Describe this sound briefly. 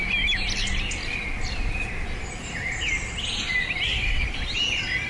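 Small birds chirping and calling continuously in the background.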